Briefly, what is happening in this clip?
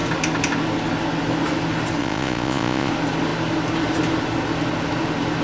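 Opened VHS VCR's tape mechanism running with a steady hum after an eject command that it fails to carry out: instead the reels are slowly turning the tape backwards.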